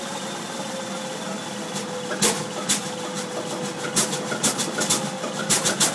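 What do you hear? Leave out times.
Old Duvant diesel engine running just after being started.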